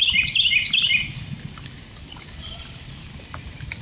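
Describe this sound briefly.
Birds calling.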